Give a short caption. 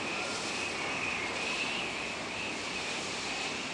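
Steam locomotive working.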